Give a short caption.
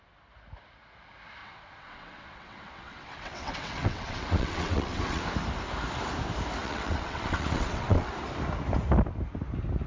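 Kintetsu 1230 series and 2800 series electric multiple units, coupled, passing through at speed without stopping.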